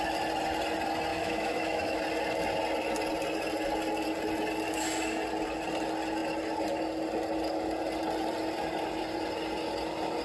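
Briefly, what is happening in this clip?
Model passenger train, hauled by a model Amtrak P42 diesel locomotive, running along the track: a steady whir of motor and wheels that fades slightly as the train moves away.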